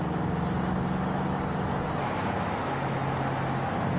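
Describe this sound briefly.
Mercedes E63 AMG's V8 engine running at speed, heard in short edited stretches that cut in and out abruptly.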